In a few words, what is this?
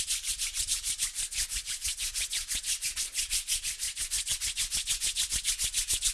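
hands rubbing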